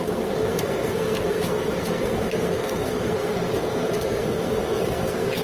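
Light, scattered clicks and scrapes of a USB dongle being fumbled blindly against the ports at the back of a PC, over the computer's steady hum.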